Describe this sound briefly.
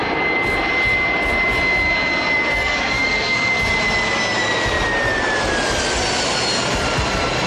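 Twin-engine jet airliner flying low overhead on approach, its engines a steady rushing noise with a high whine.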